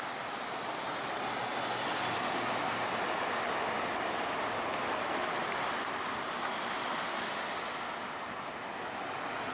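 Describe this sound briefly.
Mercedes-Benz Citaro city buses driving past with their engines running, over steady road traffic and tyre noise that swells and fades as vehicles go by.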